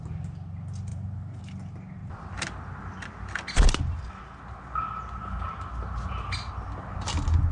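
A great spotted woodpecker flying in to a wire fat-ball feeder close to the microphone. There is a loud thump with a flutter of wings about three and a half seconds in, then scattered light taps and scrapes, over a low steady rumble.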